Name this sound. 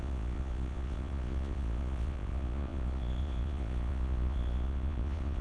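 engine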